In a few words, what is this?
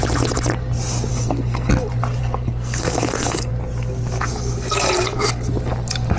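spitting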